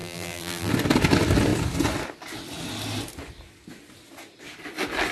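Horse eating feed close by: a quick run of crunching chews for a couple of seconds, then quieter chewing.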